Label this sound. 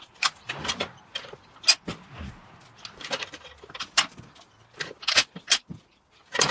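bench vise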